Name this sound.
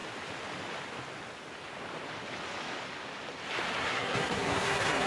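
ocean waves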